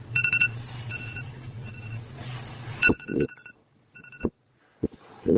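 iPhone alarm going off: repeated short two-tone beeps in quick groups. The beeping stops about two-thirds of the way through, and a few sharp knocks follow.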